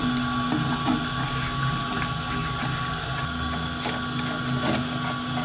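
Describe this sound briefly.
Brush scrubbing rusty metal bell parts in a cleaning tank.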